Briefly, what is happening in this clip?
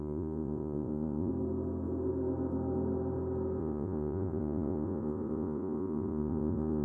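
Gong ringing in a dense, sustained wash of overlapping tones that swells and ebbs slowly.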